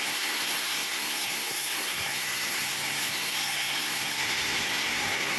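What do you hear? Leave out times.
Sawmill band saw running and cutting through a log, a loud, steady noise with a high tone held in it.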